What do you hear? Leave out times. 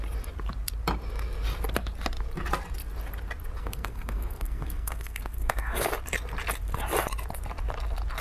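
Close-miked eating sounds.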